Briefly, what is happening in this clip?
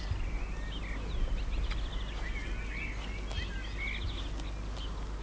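Songbirds singing and chirping throughout, many short calls, glides and trills overlapping, over a steady low rumble.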